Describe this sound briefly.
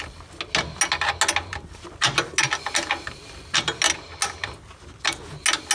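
Irregular metallic clicks and taps from a hand wrench tightening the cable clamp on a 6-volt battery terminal, some in quick runs.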